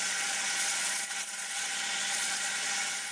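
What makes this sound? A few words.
angle grinder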